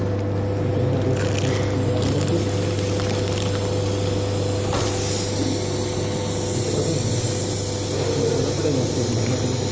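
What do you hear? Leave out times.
A steady low hum with an even background hiss.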